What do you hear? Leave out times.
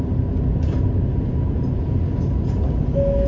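Steady low rumble of a moving vehicle.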